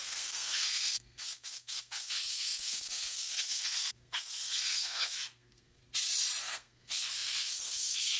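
Aerosol can sprayed through a thin straw nozzle over a computer logic board to clean it, in a series of hissing blasts. There is a cluster of short puffs about one and a half seconds in, then longer blasts of a second or two each with brief pauses between.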